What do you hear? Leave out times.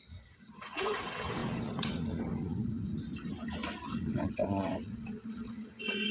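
Steady, high-pitched chorus of insects, with water sloshing and splashing around someone wading in the river.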